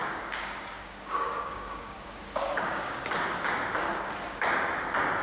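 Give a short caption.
Table tennis rally.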